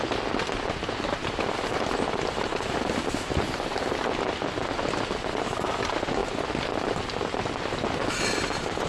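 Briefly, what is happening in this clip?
Heavy rain drumming on a tent, heard from inside: a dense, steady mass of countless drop hits that keeps on without let-up.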